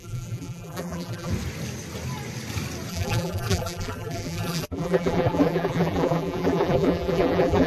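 Wind blowing across the microphone over sea water moving around a wooden pier. About four and a half seconds in, at an edit, the wind noise turns louder and gustier.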